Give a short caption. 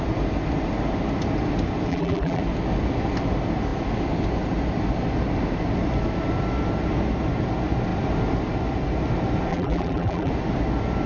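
Cabin noise of an Airbus A321 airliner on final approach: a steady rush of engine and airflow noise, with a faint high whine that comes and goes.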